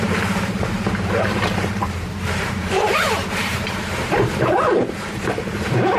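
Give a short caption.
A zipper pulled in several short strokes, mixed with the rustle of a nylon jacket and backpack fabric being handled.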